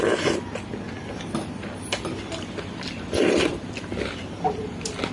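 Close-up eating sounds of a person eating pakhala bhata (rice in water) with potato fry by hand: chewing, with two louder mouthfuls, one right at the start and one just past the middle, and light clicks between.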